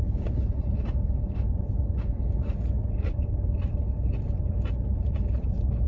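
Chewing a crisp, breaded onion ring: faint, irregular crunching clicks, over a steady low hum in a parked car's cabin.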